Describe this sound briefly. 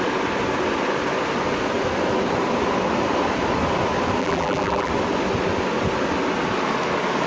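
Steady rushing hiss of a running aquarium, water churning at the surface from its circulation, with no rhythm or sudden sounds.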